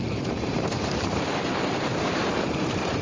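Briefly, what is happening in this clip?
Wind buffeting the microphone over the steady drone of a moving motorcycle's engine while riding along a rough road.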